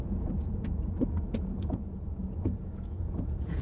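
SUV driving on a wet road: a steady low rumble of engine and tyres, with scattered light ticks and clicks throughout.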